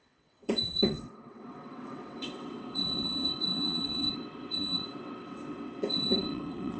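Portable induction cooktop's control panel beeping as it is switched on and set: a short beep about a second in, two longer beeps around three and four seconds, then two short ones. Under them, the cooktop's cooling fan whirs steadily with a thin high whine, starting with the first beep.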